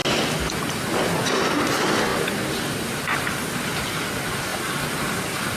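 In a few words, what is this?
recording playback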